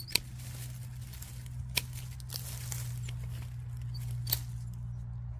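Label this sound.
pruning shears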